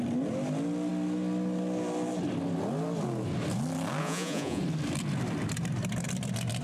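Mud-racing truck's big V8 engine at full throttle. It holds a steady high pitch, then surges up and down several times as it races through the mud pit, turning rougher and noisier near the end.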